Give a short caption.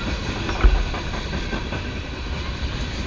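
A CSX freight train of open-top hopper cars rolling past with a steady low rumble and wheels clacking over the rails. There are occasional sharp metallic clanks.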